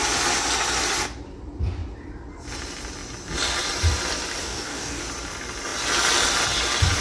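Aerosol can of whipped cream hissing as it sprays cream onto two cups. The spraying comes in long spurts, with a pause about one and a half seconds in and a louder spurt near the end.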